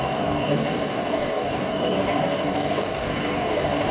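Pin grinding machine running: a steady mechanical hum with several held tones, and a high hiss that comes in under a second in, drops briefly around two seconds, then returns.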